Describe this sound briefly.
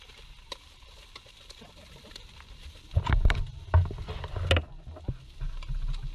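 Metal spatula knocking and scraping against a metal pan as chopped turkey meat is stirred, over a light sizzle of the meat frying.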